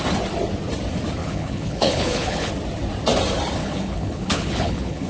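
Metal spatula scraping and clinking against a wok while stirring a coconut-milk curry: a handful of separate strokes, the loudest two about two and three seconds in, over a steady low hum.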